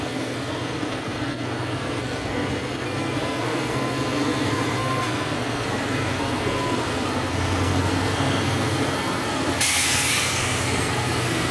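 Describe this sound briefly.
Two F40 diesel locomotives drumming as they roll slowly past close by, steadily growing louder, with a high whine that wavers in pitch.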